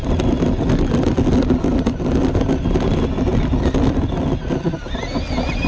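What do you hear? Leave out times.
Traxxas LaTrax SST electric RC truck heard from on board: tyres crunching and rattling over gravel, with wind on the microphone.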